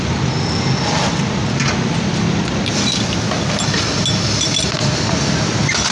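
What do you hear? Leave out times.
Water splashed from a plastic bottle onto a freshly gas-welded steel car-seat frame.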